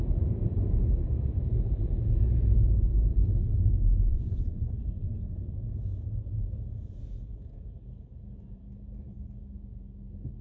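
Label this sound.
car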